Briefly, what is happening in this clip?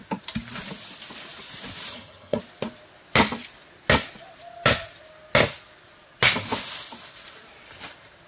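A blade chopping bamboo.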